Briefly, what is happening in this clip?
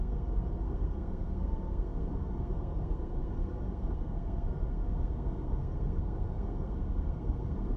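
Car driving along a paved road, heard from inside the cabin: a steady low rumble of engine and tyres.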